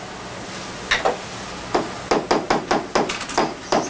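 A run of sharp taps and clicks from a stylus tapping on a tablet screen while writing: a couple of single taps, then a quick string of taps in the second half.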